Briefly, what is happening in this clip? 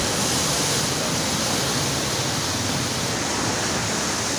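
The Neelum River in flood, a fast, muddy, churning torrent, rushing with a steady, even noise of water.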